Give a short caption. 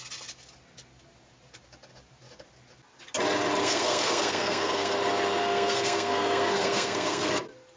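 Light clicks and taps of parts being handled.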